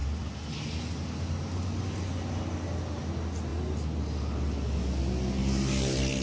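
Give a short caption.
Car engine and road noise heard from inside the cabin while driving, with traffic around. The engine note shifts in pitch a few times as the vehicle changes speed.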